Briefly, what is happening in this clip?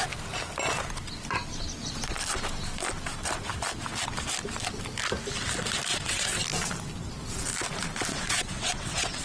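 Large knife cutting through a banana blossom and knocking on a wooden chopping board.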